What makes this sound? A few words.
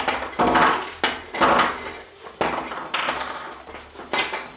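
packing foam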